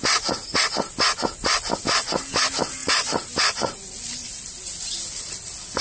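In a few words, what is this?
bee smoker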